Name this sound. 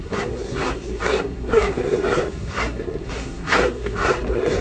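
patting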